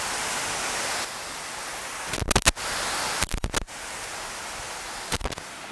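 Steady rushing noise of a distant waterfall. From about two seconds in come three short, loud bursts of rumbling buffeting on the camera microphone.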